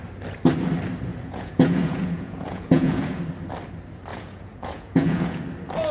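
Bass drum of a military marching band struck singly at a steady marching pace, about one beat a second, each beat ringing low and dying away, with a gap near the end.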